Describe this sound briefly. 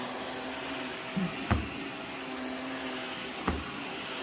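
Bagless upright vacuum cleaner running on carpet, a steady motor hum that swells and fades with the push-and-pull strokes.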